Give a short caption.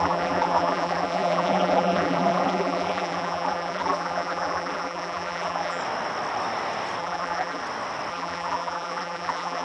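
Steady high-pitched trill of an insect chorus, unbroken throughout.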